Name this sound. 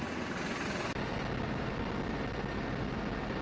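tiltrotor aircraft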